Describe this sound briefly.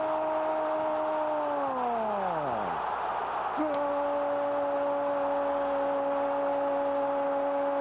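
A television commentator's drawn-out goal cry over steady crowd noise, marking a goal just scored.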